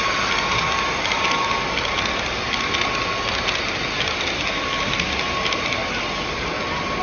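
Model freight train rolling past close by, its wheels making rapid, irregular clicking over the track.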